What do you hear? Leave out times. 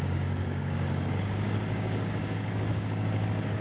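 Small wooden boat's engine running under way.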